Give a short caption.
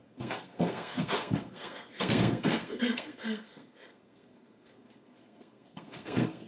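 A boy coming back into a small bedroom: scuffling and knocks.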